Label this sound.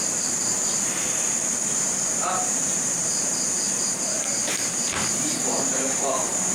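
insects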